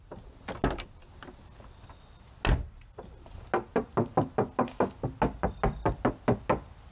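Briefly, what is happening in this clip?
BMW Z4 roadster door: the latch clicks as the handle is pulled, the door is swung open and shut with a few single thuds.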